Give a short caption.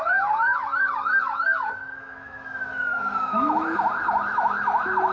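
Several fire trucks' sirens sounding together.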